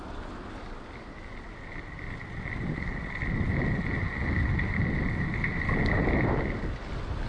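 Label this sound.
wind noise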